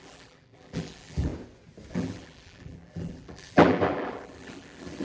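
Irregular knocks and rustles of objects being handled, coming about once a second, the loudest about three and a half seconds in.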